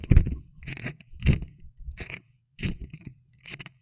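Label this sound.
scratching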